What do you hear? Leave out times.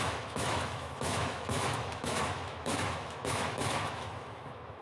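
Daytime fireworks.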